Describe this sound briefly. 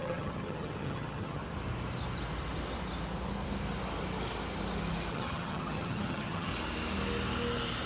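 Chinese-built CKD diesel locomotive approaching under power.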